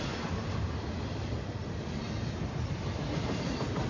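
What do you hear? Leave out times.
Double-stack container well cars of a freight train rolling past: a steady rumble of steel wheels on the rails.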